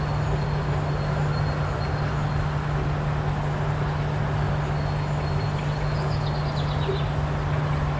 Hurdcott, Winterbourne, UK - 030 Sewage Works drone